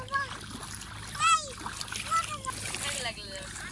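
A young child's voice giving several short, high-pitched calls without clear words, the loudest about one and a half seconds in, over splashing of feet wading through shallow river water.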